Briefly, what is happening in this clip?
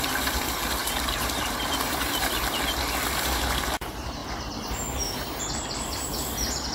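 Shallow brook running, an even rushing hiss with a low rumble under it.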